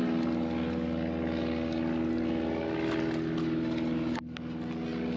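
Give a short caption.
A steady, unchanging engine drone holds one pitch throughout.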